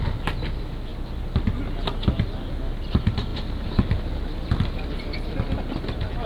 塘岐村, Beigan Township - In the playground
In the playground, Many soldiers are doing sports